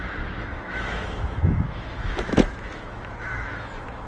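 Electric mountainboard rolling over a dirt forest trail: a steady low rumble of the wheels and wind on the camera, with sharp knocks about halfway through as the board goes over bumps. A bird's short harsh calls repeat about once a second near the start and again near the end.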